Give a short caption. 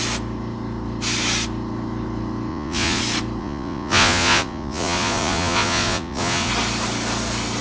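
Paint being sprayed in short hissing bursts of uneven length, about ten of them.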